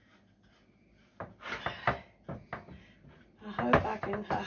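A metal measuring cup pressing graham-cracker crumbs into a baking dish: a few light knocks and scrapes, starting about one and a half seconds in.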